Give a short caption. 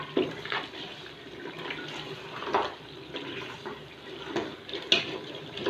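Spoon stirring and scraping goat trotters in hot oil and spice masala in a cooking pot as they fry, with a sizzle and irregular clinks and scrapes against the pot.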